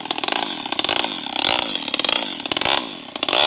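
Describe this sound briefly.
New West 588 two-stroke chainsaw run without a muffler.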